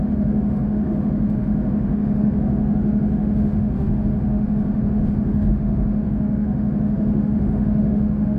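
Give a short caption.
Solaris Urbino 18 articulated city bus idling at a standstill, a steady low engine hum that holds even throughout.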